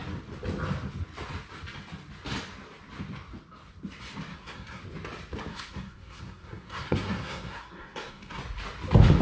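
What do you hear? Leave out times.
Six-week-old Labrador Retriever puppies playing on a hard floor.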